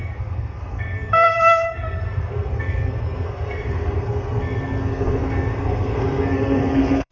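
Electric locomotive sounding its horn once, briefly, about a second in as it approaches, over the low rumble of the train, which grows louder until the sound cuts off abruptly near the end.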